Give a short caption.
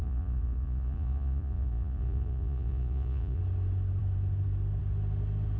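Vehicle engine running as it drives along, a steady low drone whose pitch slowly drifts up and down.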